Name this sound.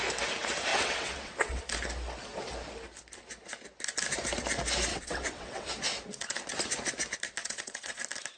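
dog claws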